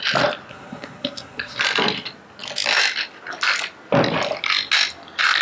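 Battery being pressed into and shifted about in a plastic and sheet-metal battery bracket with a foam inlay: a string of irregular clicks, knocks and short scrapes, the heaviest knock about three and a half seconds in.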